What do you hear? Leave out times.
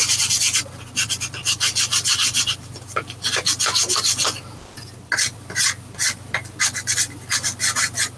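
Cork fishing float being hand-sanded with sandpaper.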